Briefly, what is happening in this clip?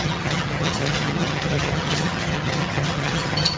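Belt-driven 1925 American 18-inch engine lathe running off a line-shaft flat-belt drive: a steady, rhythmic mechanical clatter of belts, pulleys and gears.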